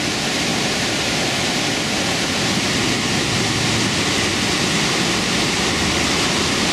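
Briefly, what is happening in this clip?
Steady roar of the Iguazú Falls' cascades, a broad rushing noise.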